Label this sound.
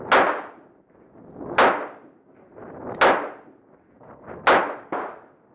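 revolver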